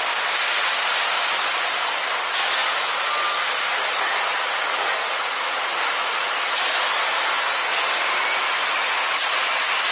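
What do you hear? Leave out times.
City street traffic with buses and cars passing close by.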